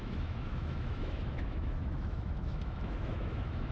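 Steady low rumble of wind buffeting the microphone, mixed with the noise of the boat's outboard engines and the sea, with a faint steady high tone over it.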